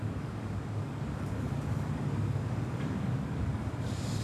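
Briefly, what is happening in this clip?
A steady, low rumbling noise.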